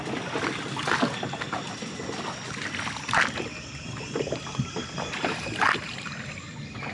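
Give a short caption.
Water splashing and sloshing as a fish trap tied to a wooden stake is hauled out of the water beside a small boat.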